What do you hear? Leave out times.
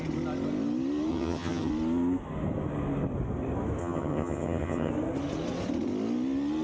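Enduro motorcycle engine heard close up from on the bike, revving up and down over and over as the rider works the throttle through the course.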